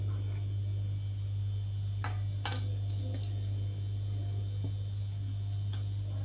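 A few light clicks of a spoon against a nonstick pot as spoonfuls of ghee are dropped in, over a steady low hum.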